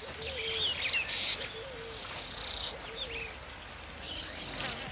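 Outdoor wildlife ambience: birds chirping and calling, with a few short spells of high insect buzzing.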